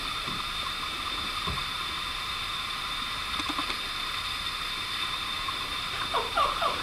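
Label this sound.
dog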